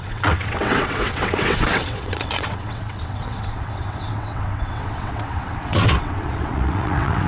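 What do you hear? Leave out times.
Scattered clicks and knocks of a plastic gas filler housing and tools being handled.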